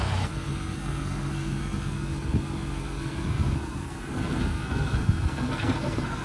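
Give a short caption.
Komatsu D31P bulldozer's diesel engine running steadily.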